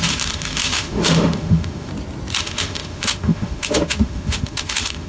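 A 3x3 Rubik's cube being turned quickly by hand, its plastic layers clicking in fast, irregular runs as it is solved.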